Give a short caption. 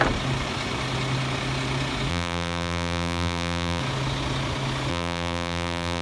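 Scania G480 truck's diesel engine running steadily while it drives the Jonsered loader crane's hydraulics as the boom and grapple move.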